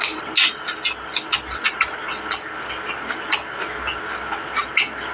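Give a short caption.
Close-up eating sounds of rice and chicken curry eaten by hand: irregular wet mouth smacks and clicks while chewing, with fingers squishing and mixing rice on a plate.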